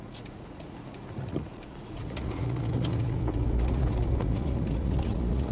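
Car engine and road noise heard from inside the moving car: a steady low rumble that grows louder about two seconds in.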